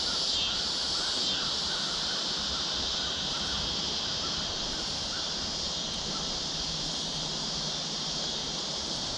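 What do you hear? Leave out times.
Evening insect chorus.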